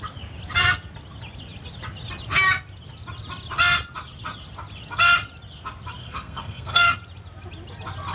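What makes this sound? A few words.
chicken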